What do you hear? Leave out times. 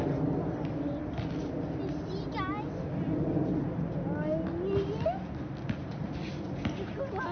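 Indistinct voices talking, with a few light knocks scattered through.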